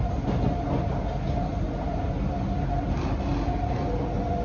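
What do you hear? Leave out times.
SMRT C151C metro train (Kawasaki & CRRC Sifang) running at speed, heard from inside the carriage.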